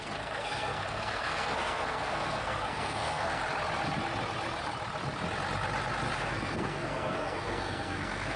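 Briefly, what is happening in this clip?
Diesel engine of heavy earthmoving machinery running steadily.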